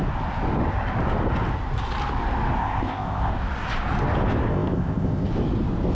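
Steady low rumble of wind on the microphone, with a few faint clicks about one and a half and three and a half seconds in.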